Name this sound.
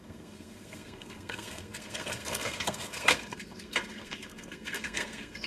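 rustling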